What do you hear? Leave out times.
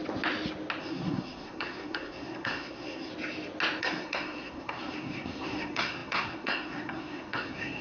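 Chalk writing on a chalkboard: irregular sharp taps and short scratchy strokes as letters are written.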